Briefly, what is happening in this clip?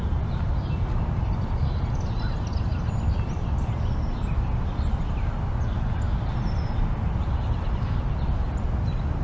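Outdoor ambience: many short, scattered high chirps, most likely small birds, over a steady low rumble.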